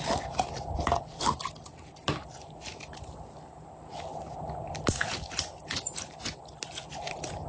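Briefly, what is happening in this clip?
Glossy glitter slime squeezed out of plastic jars and worked by hand, giving clusters of sticky crackling and popping clicks with quieter stretches between. A faint steady hum runs underneath.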